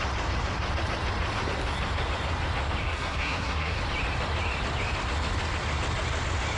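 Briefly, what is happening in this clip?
Small steam tank locomotive coming closer along the line, heard as a steady low rumble that slowly grows louder. Birds chirp now and then.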